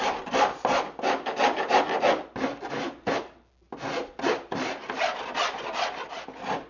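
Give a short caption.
Hand rasp filing the wooden inside edge of a cedar-strip kayak's cockpit opening, rounding the corner from the deck underside into the riser.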